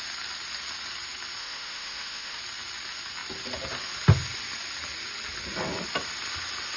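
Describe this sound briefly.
Boiled cowpeas being stir-fried in a hot pan with a spatula: a steady sizzling hiss of frying, with a few sharp knocks against the pan.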